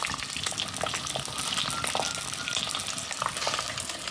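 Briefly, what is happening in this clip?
Thin beef steak frying in hot oil in a pan: a steady sizzle with many small crackling pops.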